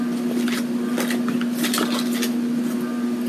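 A few light clicks and rustles of coins and their holders being handled while searching through a box of coins, over a steady low hum.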